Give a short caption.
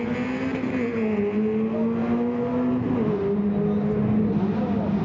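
Peugeot 106 rally car's engine revving up and down again and again as it weaves through tight turns.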